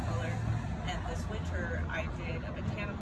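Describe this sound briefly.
A woman talking over a steady low rumble in the background.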